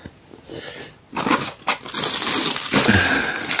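Crinkly plastic biscuit-pack wrappers rustling as a hand rummages through a bag and pulls a multipack out. It is faint at first and grows to steady crinkling from about one and a half seconds in, loudest near the end.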